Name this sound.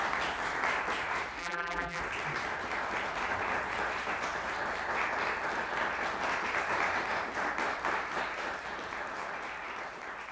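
audience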